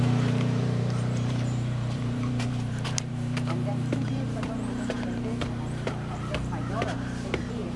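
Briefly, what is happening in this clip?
Footsteps.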